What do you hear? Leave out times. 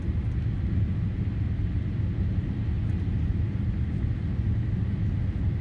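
Boeing 787 Dreamliner climbing out just after takeoff, heard from inside the cabin: a steady, loud, low rumble of jet engines and rushing air.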